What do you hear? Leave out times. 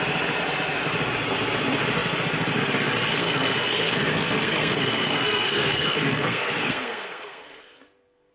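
Electric hand mixer with twin beaters running steadily, whisking egg whites and caster sugar into meringue in a glass bowl, with the sugar added while it runs.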